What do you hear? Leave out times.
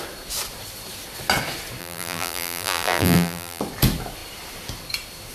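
Abloy Exec lock core being handled in a bench vise and set down on a table: a series of sharp metallic clicks and clinks, irregularly spaced.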